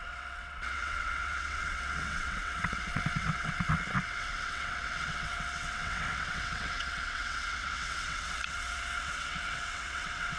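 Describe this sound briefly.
A pump running steadily.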